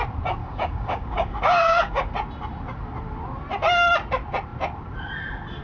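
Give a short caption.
Domestic fowl calling: a steady run of short clucks.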